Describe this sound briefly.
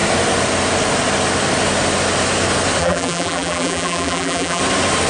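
Heavy diesel engine running steadily at an even, unchanging speed, with a few faint knocks along the way.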